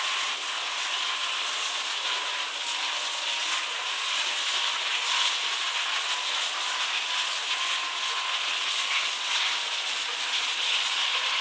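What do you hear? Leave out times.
Steady hiss with a faint thin whine running under it, and no distinct events.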